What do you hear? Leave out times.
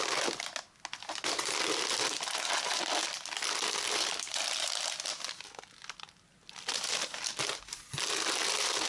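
Small single-serve Cheetos snack bags crinkling as hands rummage through and lift them from a box. The crinkling comes in long runs broken by a few short pauses.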